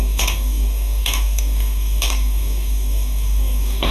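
A few isolated computer keyboard key presses, about four sharp clicks in the first two and a half seconds. A steady low hum runs underneath.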